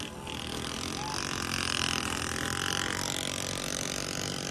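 Several small commuter motorcycles riding together, their engines running steadily.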